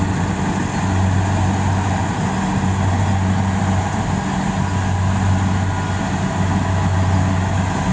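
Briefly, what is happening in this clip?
Kubota DC70 rice combine harvester running in the field, its diesel engine and cutting and threshing gear a steady drone that grows gradually louder as the machine draws close.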